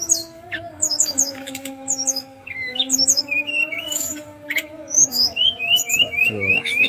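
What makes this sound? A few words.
songbird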